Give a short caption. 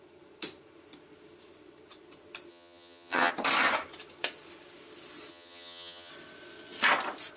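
A plastic card ticking and scraping against the edge of a touchscreen, and a thin plastic screen-protector film peeling off the glass, with two short louder rustles.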